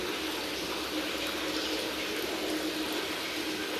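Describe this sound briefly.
Aquarium water circulation running steadily: an even trickle of moving water with a constant low hum underneath.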